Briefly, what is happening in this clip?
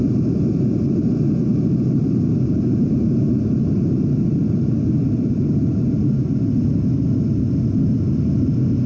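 Steady, even rush of air and electric ducted fan noise from a 90mm EDF Freewing A-10 Thunderbolt II RC jet in flight, picked up by a camera inside the model's cockpit, mostly low in pitch.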